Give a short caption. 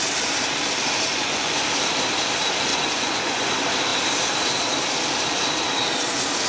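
AH-64D Apache helicopters running their twin turboshaft engines: a steady, loud rush of turbine noise.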